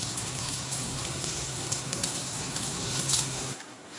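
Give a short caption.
Dumplings pan-frying in a skillet.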